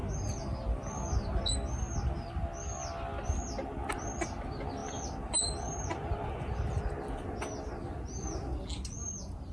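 A small bird chirping over and over, short high hooked chirps about twice a second, over a low background rumble.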